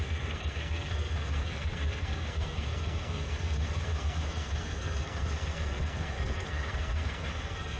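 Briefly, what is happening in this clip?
HO-scale model train running on sectional track past the microphone.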